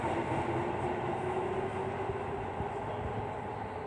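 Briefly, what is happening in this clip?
Tobu 20050 series subway train pulling out of the station.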